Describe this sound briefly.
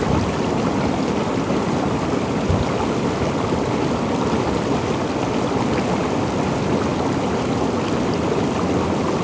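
Inflatable hot tub's air-bubble system running: a steady, even rush of bubbling, churning water, with a few faint splashes.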